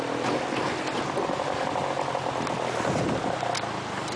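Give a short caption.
Small outboard motor on an aluminium boat running steadily, with the rush of river water around the hull.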